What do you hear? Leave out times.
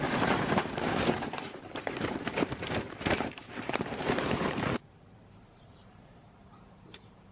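Charcoal briquettes pouring from a paper bag into a metal chimney starter.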